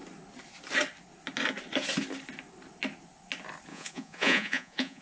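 Needle-nose pliers crimping the end of a thin sheet-metal stovepipe to shrink its diameter: irregular clicks and crinkles of the metal being bent into folds.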